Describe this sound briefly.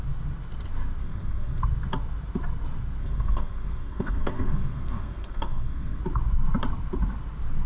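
Computer mouse clicking at an irregular pace while placing and selecting curve points in 3D software, over a low background hum.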